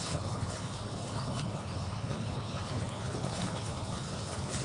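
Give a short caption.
Mesh fish trap being lifted and shifted on a muddy bank: scattered light taps and rustles over a steady hiss.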